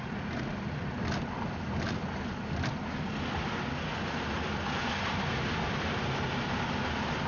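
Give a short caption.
Car engine and road noise heard from inside the cabin, growing steadily louder as the car picks up speed.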